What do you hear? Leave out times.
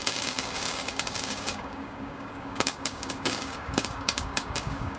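MIG welder arc crackling and sputtering on sheet-steel patches in short stop-start bursts.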